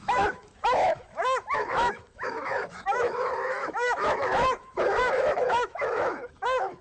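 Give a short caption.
Several Walker coonhounds giving their treeing bark at a raccoon bayed in a wire cage.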